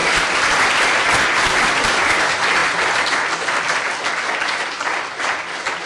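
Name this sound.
applause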